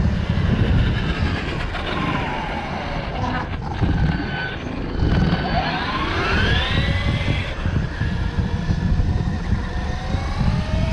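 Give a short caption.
RC car's motor whining, its pitch rising and falling again and again as the throttle is worked, over a constant rumble from the knobby tyres rolling across rough broken-tile paving.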